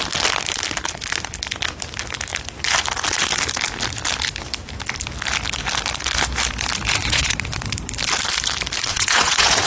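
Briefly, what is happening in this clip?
Small plastic blind-bag wrapper crinkling and tearing as it is opened by hand.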